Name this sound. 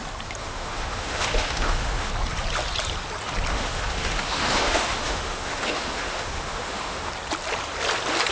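water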